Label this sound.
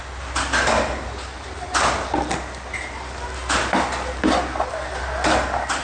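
spatula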